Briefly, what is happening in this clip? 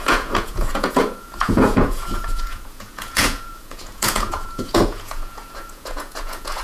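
A trading-card box being opened by hand: the lid lifted off and the small inner cardboard box pulled out and worked open, making an irregular run of scrapes, taps and knocks of cardboard against cardboard and the table.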